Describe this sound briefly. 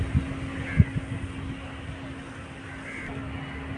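Steady machinery hum with one constant low tone from a moored tanker's onboard machinery running at berth.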